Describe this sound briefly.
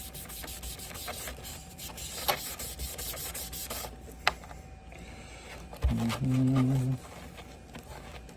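Hand rubbing and scrubbing on the corroded brass bolster of a Schrade LB-5 folding hunting knife, cleaning off corrosion and ground-in dirt.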